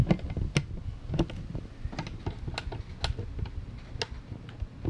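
Irregular light clicks and taps, about two or three a second, from handling a costume helmet while fitting its straps, with a low rumble of handling noise underneath.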